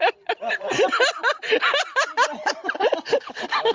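Several men's voices shouting and laughing at once, loud and excited, with short yelps overlapping and no clear words.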